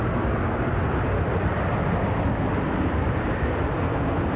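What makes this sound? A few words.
jet engine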